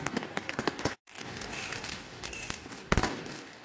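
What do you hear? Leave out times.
New Year's Eve fireworks and firecrackers going off all around, many sharp irregular bangs and crackles.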